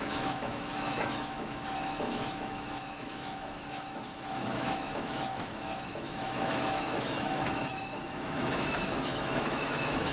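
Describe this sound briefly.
Automatic poultry cut-up line running: its conveyors and cutting machinery keep up a steady mechanical din with a few held tones and a constant rapid clatter of clicks.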